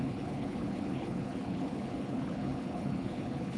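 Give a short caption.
Steady noise of gas wok burners and the kitchen extractor hood.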